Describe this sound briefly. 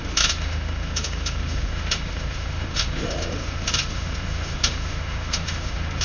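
Open vehicle driving.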